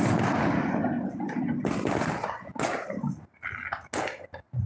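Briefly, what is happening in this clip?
Neighbourhood fireworks and firecrackers going off: irregular bangs and pops.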